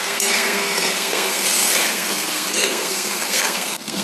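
Soybean barfi pieces cooking in bubbling curry gravy in a kadai, with a steady sizzle. A few short light knocks from stirring come through.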